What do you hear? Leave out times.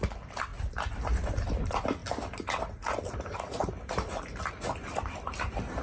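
A pig eating pumpkin mash and feed from a metal pan: a continuous run of wet chewing and smacking, with irregular clicks as the snout works through the food.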